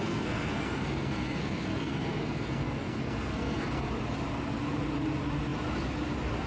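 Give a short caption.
Bus engines running, a steady mechanical drone with no sudden sounds.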